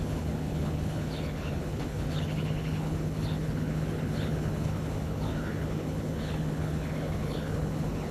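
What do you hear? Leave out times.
A spinning reel clicking and rattling as a small perch is hooked and reeled in to the bank.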